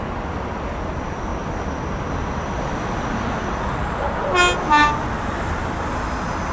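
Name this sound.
train horn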